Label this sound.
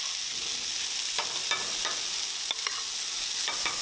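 sizzling batter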